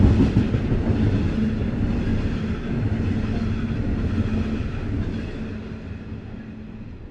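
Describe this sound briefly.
Diesel-hauled freight train passing.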